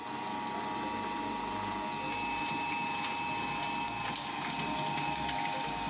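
Twin-shaft shredder running with a steady whine from its motor and gears over a low rumble, with scattered sharp clicks and crackles from about two seconds in as the stretchy rubber toy goes into its steel blades.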